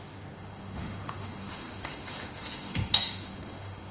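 Coconut sugar poured from a paper bag into a metal measuring cup, quiet, with a few light clinks and one sharper clink of metal about three seconds in.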